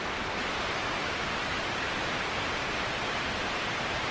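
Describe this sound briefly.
Waterfall: water falling over rock in a steady, unchanging rush, an even hiss with no separate splashes or other sounds standing out.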